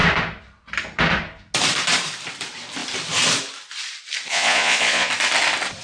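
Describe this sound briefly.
Packing tape being peeled off a cardboard box in several tearing pulls.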